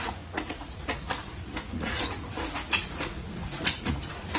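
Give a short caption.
Close-miked chewing of a mouthful of cooked leafy greens, a string of irregular short crunches and mouth clicks.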